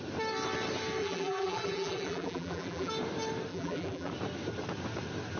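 Locomotive horn sounding one long two-note blast of about two seconds, then a short toot about a second later, over the steady rumble of the moving train.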